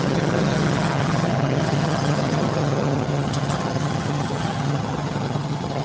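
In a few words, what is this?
vehicle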